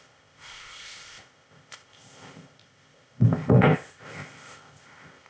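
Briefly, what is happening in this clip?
Objects being set down and moved around on a desk.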